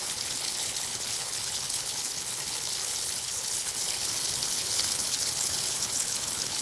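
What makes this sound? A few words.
deep frying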